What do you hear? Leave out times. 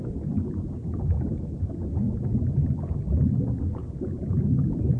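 Steady, low rumble of flowing stream water heard through an underwater camera's housing.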